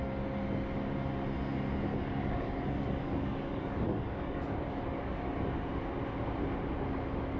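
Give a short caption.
Electric commuter train running, heard from inside the carriage.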